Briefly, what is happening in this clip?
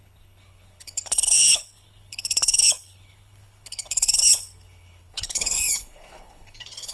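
Spider monkeys calling.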